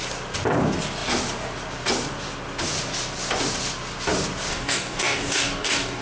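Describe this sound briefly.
Hand block sanding of epoxy primer on a car hood.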